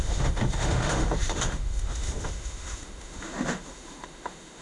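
Wind buffeting the microphone, easing off after about three seconds, with rustling and light knocks of plastic goose decoys being handled and stacked.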